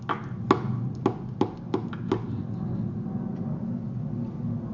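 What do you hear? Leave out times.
A knife cutting into a baked lasagna in a glass dish. First comes a quick run of sharp crackling clicks as the blade breaks through the browned, gratinated cheese crust.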